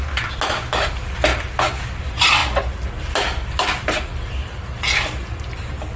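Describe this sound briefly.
Metal spatula scraping and knocking against a metal wok, about a dozen irregular strokes, as fried chicken pieces are tossed and turned through thick rendang spice paste.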